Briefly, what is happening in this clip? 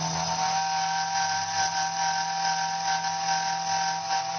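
Milling machine end mill cutting the metal spike of a warhammer head.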